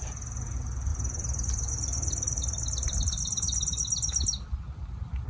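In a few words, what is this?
bird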